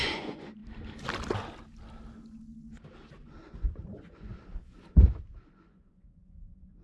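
Water splashing as a caught fish is let go over the side of a boat, with one sharp thump about five seconds in.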